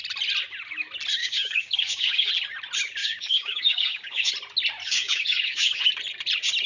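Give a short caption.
A flock of budgerigars chattering and warbling: many rapid chirps overlapping without a pause.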